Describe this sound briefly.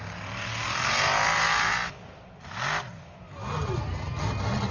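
Mud truck's big engine revving hard over and over, its pitch sweeping up and down as the tyres spin and throw dirt. Several short, sudden gaps break the sound.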